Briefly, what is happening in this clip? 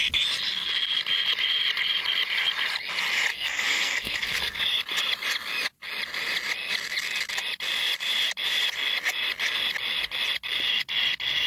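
Kingfisher chicks in their burrow nest begging for food: a loud, continuous, rapid chatter of repeated high calls.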